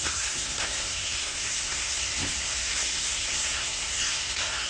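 Red onion, carrots and celery sizzling as they caramelize in a cast-iron skillet, stirred with a wooden spoon that knocks against the pan a few times.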